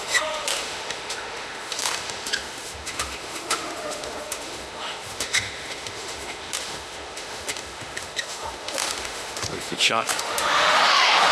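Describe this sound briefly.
Badminton rackets striking a shuttlecock in a long rally: sharp cracks at irregular intervals, with arena crowd noise rising and falling behind them.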